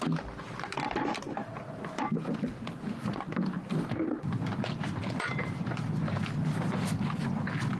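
Rummaging in a hard-sided cooler: plastic packaging rustling and bottles and cups knocking against each other and the cooler walls, with a knock as the lid is shut about three and a half seconds in. After that a steady low hum with small clicks.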